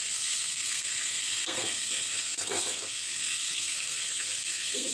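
Soya chunks, tomatoes and yogurt frying in hot oil in an aluminium pot, a steady sizzle with a few sharp knocks of a metal slotted spoon against the pot about one and a half seconds in.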